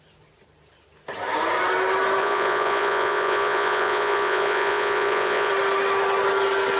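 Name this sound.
vacuum cleaner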